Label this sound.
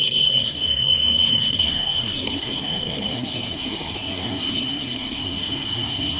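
high tone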